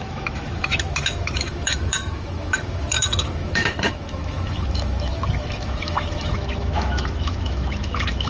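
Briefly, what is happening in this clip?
Dark liquid poured in a thin stream from a small cup into a ceramic bowl.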